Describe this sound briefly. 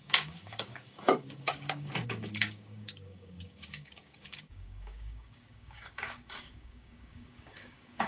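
Scattered clicks and clatter of a Ryobi cordless drill and its bits being handled.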